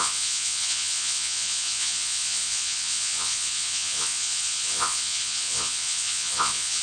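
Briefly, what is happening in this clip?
Diced carrots, onions and other vegetables frying in a large black roasting pan on the hob.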